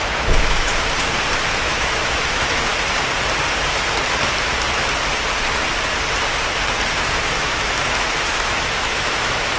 Berlin Bürknerstr., backyard window - it begins to rain
its raining finally
17 July 2010, 02:00